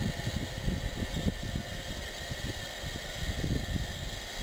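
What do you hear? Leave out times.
Steam tank locomotives standing in steam: a steady hiss with a few sharp clicks and clanks.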